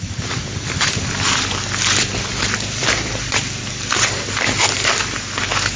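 Footsteps on a steep, loose stone path: a person walking uphill, each step a short scuff or click of stones, about two a second.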